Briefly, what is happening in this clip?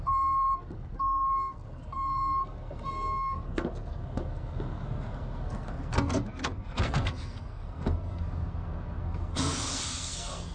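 Heavy tow truck's back-up alarm beeping steadily at one pitch over its diesel engine running.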